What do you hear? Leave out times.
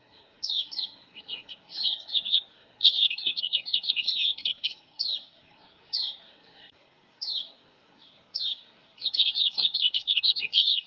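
Lombok yellow white-eye (kecial kuning, a Zosterops white-eye) calling.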